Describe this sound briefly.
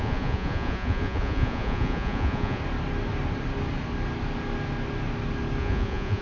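Semi truck's diesel engine running steadily. A constant low drone with a few steady higher tones over it, loud and unchanging.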